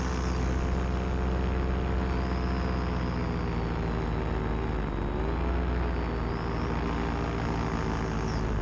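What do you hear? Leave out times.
Paramotor engine and propeller running steadily in flight, with a steady rush of air.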